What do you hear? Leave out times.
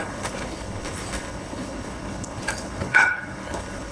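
A metal spoon clinking against metal cookware as spices are tipped into an aluminium pressure cooker: about five sharp clinks with a short ring, in two clusters.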